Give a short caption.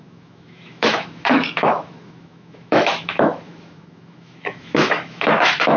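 Footsteps in thin-heeled strappy sandals on a wooden floor: sharp heel clacks in four bunches of two to four steps, with short pauses between.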